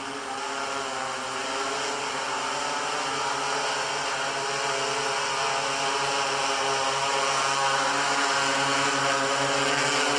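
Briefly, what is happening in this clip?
Yuneec multirotor drone's propellers whining in flight.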